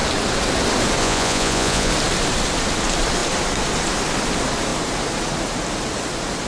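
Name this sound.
wind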